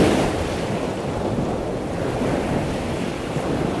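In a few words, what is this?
sea waves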